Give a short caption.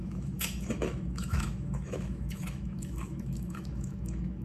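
Close-up chewing of spaghetti with meat sauce: irregular wet smacks and mouth clicks.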